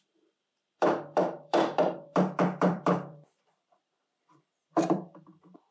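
Metal parts of a disassembled circular saw knocked and set down on a wooden workbench: a quick run of about eight ringing knocks, then one more near the end.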